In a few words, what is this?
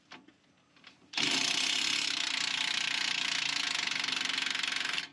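impact wrench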